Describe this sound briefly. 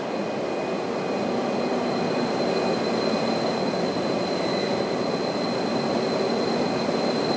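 V/Line N class diesel-electric locomotive running light engine, its engine and running gear growing steadily louder as it approaches and passes close underneath.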